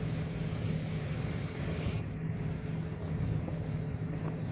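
Damen FCS 3307 fast crew supplier under way at speed: the steady drone of its diesel engines under the rush of the wake and wind over the open aft deck. The higher hiss drops off about one and a half seconds in.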